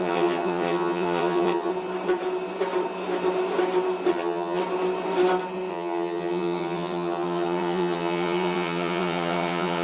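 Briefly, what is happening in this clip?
Router motor on a multi-spindle gunstock duplicator running at speed, a continuous whine.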